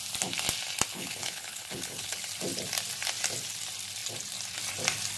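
Chopped green chillies sizzling in a little hot oil in a pan, a steady hiss with scattered sharp clicks, as the water in the chillies cooks off.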